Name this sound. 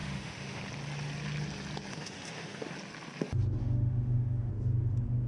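frying, knife chopping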